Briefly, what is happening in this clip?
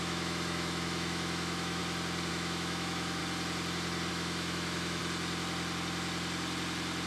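Turbocharged Honda Accord four-cylinder engine idling steadily.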